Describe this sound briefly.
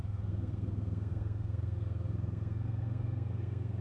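Snowmobile engine running steadily under way.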